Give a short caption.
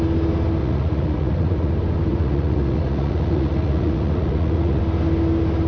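Diesel engine of a Western Star 4900SF heavy-haul tractor running at a steady, low speed: a constant deep drone with a steady hum over it, no revving. Heard close up from outside the cab beside the exhaust stack.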